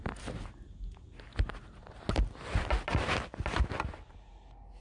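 Handling noise as a phone camera is moved and repositioned: a string of irregular knocks and rubs, thickest between about two and four seconds in.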